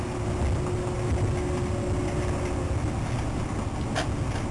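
Washington Metro train running on the track, heard from inside the railcar: a steady loud rumble of wheels and motors, with a faint steady hum that fades out about three seconds in and a single short click near the end.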